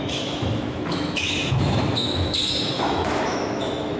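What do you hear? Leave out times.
Squash rally: the ball is repeatedly struck by rackets and smacks off the walls, with short high squeaks of shoes on the wooden court floor between the hits.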